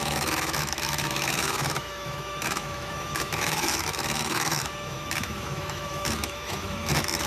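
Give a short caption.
Battery-powered KitchenAid cordless hand mixer running with a steady whine, its beaters churning mashed potatoes in a metal saucepan.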